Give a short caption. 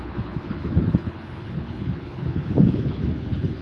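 A passing vehicle.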